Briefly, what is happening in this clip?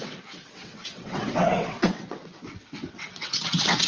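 A dog panting hard while its claws click and scrabble on a wooden floor as it runs, in two louder spells.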